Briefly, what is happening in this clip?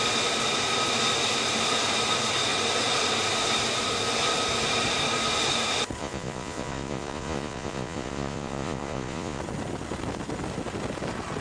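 Steady high whine of jet engines running on an aircraft carrier flight deck, several tones held over a rushing noise.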